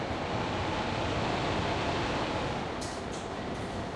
Storm Caught in Lift Shaft
This is a field recording of a storm howling inside the lift shaft of a five storey building.